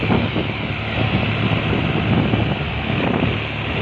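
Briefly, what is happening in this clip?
Farm tractor diesel engines running steadily under load, with a low droning hum.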